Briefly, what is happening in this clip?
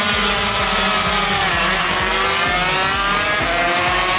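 A pack of racing motorcycles at full throttle, several engines revving high at once with their pitches rising and falling through gear changes.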